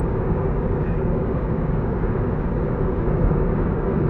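Steady road and tyre noise heard inside the cabin of a moving car, a low, even rumble with no changes.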